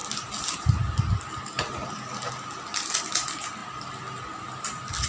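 Plastic cracker wrappers crinkling and tearing as they are opened, with scattered crackly clicks and a brief low thump about a second in.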